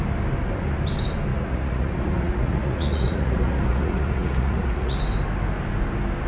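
A bird chirping: a short, high chirp three times, about two seconds apart, over faint low background noise.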